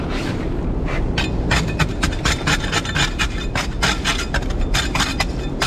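A long-handled scraper rasping oyster clusters off a concrete bridge piling, in quick repeated strokes of shell grating on concrete. The strokes come sparsely at first, then steady at about three or four a second.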